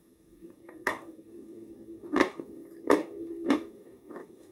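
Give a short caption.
Close-miked mouth sounds of eating yogurt.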